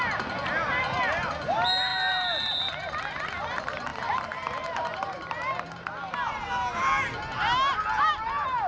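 Many voices yelling and cheering at once, high-pitched excited shouts from spectators and players at a youth football game, with a short steady shrill tone about two seconds in.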